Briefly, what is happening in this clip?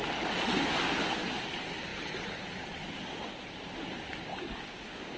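Floodwater sloshing and splashing around vehicle wheels as they move through a flooded street.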